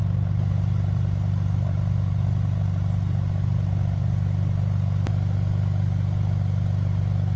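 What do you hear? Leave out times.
Ferrari 458 Speciale's 4.5-litre V8 idling steadily, heard close at the exhaust.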